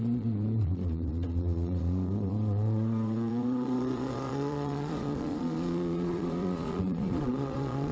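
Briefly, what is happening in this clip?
Spec Miata's four-cylinder engine accelerating through the gears, heard from inside the cockpit.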